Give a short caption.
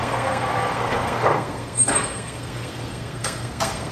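JET metal lathe's spindle and headstock gearing running with a steady whine.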